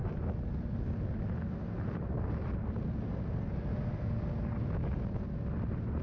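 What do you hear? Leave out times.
Snowmobile running at steady speed on a trail, its engine drone mixed with heavy wind buffeting on the microphone, with a faint steady whine and occasional jolts from bumps.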